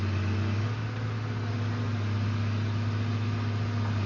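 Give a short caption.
Diesel engine of a log truck's knuckleboom loader running steadily, its note dipping and rising now and then as the hydraulics take up load.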